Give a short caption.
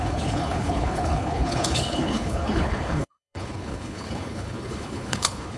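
Old-type Hanshin automatic ticket gate sounding its error chime.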